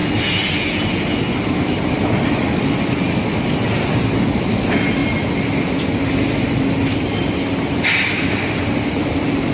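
Long steel-bar induction hardening and tempering line running: a steady mechanical rumble of rolling machinery with a low hum and a faint high steady whine. A few short higher hissing or scraping sounds come in now and then.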